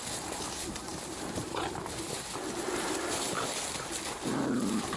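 Golden retriever and Jack Russell terrier puppies play-wrestling in dry leaves and brush: rustling and scuffling, with a few short yips and a low growl near the end.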